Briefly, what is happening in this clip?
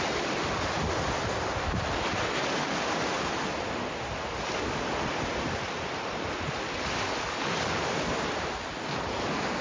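Ocean surf breaking on a beach.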